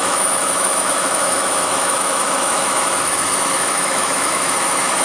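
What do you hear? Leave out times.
Steady cabin noise of a Cessna 208B Grand Caravan in cruise: its single Pratt & Whitney PT6A turboprop engine and propeller running at an even, loud drone with faint steady tones, unchanging throughout.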